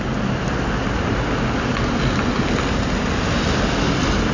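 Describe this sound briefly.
City street traffic noise in several short clips that change abruptly.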